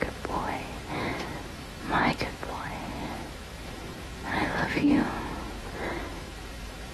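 A woman whispering softly and breathily, too faint to make out the words, in short phrases every second or two, with a couple of sharp clicks.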